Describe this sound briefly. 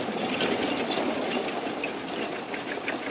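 Small narrow-gauge Quarry Hunslet saddle-tank steam locomotives passing close with their coaches: fast exhaust beats and the rattle and clicking of wheels over the rail joints.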